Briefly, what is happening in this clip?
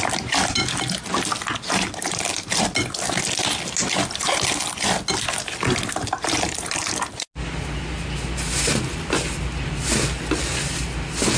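Slime being squeezed and kneaded by hand in a bowl, giving a dense, irregular run of wet squelches, pops and crackles.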